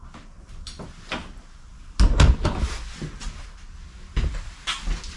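Knocks and thumps of someone moving through a static caravan: footsteps on the hollow floor and doors or fittings being handled. The loudest, deepest thump comes about two seconds in.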